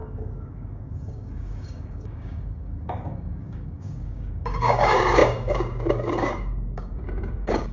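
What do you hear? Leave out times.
Decorations being set down and shifted on a terrazzo bathroom counter.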